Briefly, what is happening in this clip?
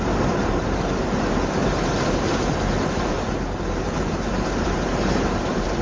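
Heavy rain falling steadily in a thunderstorm.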